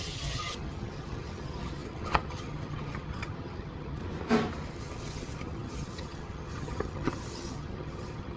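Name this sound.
faucet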